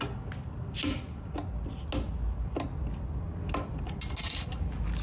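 Tableware or cooking utensils clinking and clattering as they are handled, a sharp strike about once a second with a quick cluster of clinks near the end.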